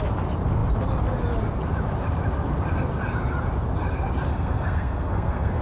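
Open-air ambience with a steady low rumble, a short sharp call right at the start, and faint, scattered distant calls through the rest.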